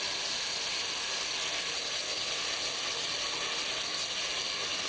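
Tomato pulp sizzling steadily and loudly as it is poured into hot oil and softened onions in a stainless steel pot.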